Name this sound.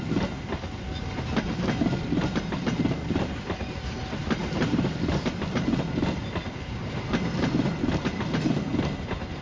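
passenger train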